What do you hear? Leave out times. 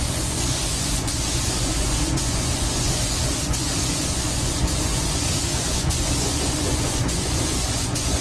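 Compressed-air paint spray gun hissing steadily as it sprays a coat of paint onto a car's body panels.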